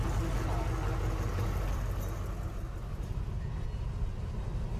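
Steady low rumble of a diesel locomotive's engine at a station.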